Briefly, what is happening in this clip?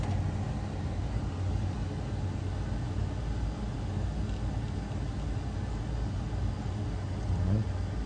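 Steady low background rumble, such as a fan or air conditioning.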